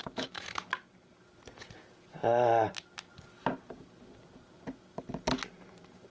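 Foil trading-card booster pack crinkling as it is handled and cut at with scissors, in scattered sharp clicks and crackles. A short voiced sound comes about two seconds in.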